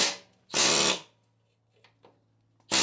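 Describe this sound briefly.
Pneumatic air hammer with a blunt chisel bit, hammering in about seven short bursts against a front strut rusted into its shock tower, to shake the rust loose and free the strut.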